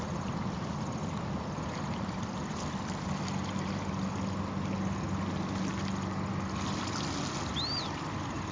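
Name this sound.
engine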